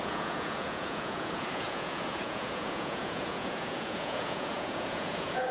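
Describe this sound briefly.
Steady, loud din of a large crowded exhibition hall: many voices and movements blended into an even roar, with no single voice standing out.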